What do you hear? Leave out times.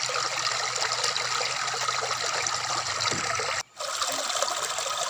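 Shallow stream running over rocks, a steady babbling rush of water.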